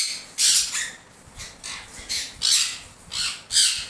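Aviary conures giving a series of short, harsh, high-pitched screeches, several in quick succession with brief gaps between them.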